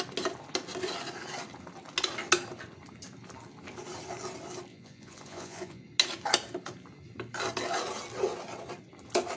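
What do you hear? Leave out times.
A spoon stirring simmering lentils and spinach in a metal pot, with irregular clinks and scrapes against the pot's sides and bottom.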